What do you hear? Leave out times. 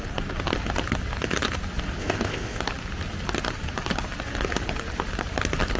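Light rain.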